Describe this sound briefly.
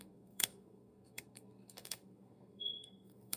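Clear adhesive tape and paper cutouts being handled and pressed down on a wooden table: scattered crinkles and sharp clicks.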